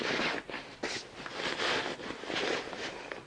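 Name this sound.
bed sheet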